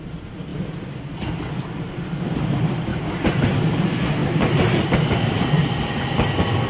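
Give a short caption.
JR West 227 series electric multiple unit running past close by: a rumble that builds and fades, with wheels clicking over rail joints and a high steady whine while it is loudest.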